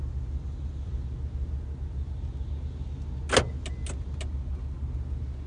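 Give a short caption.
Steady low hum of an idling car heard from inside the cabin.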